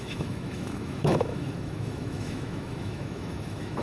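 A single sharp knock about a second in: the point of a D2-steel scandi-ground bushcraft knife (Dulo Knives Woody) struck down into a piece of wood lying on a wooden table.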